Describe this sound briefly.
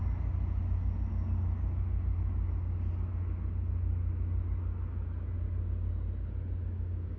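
A train passing at a distance.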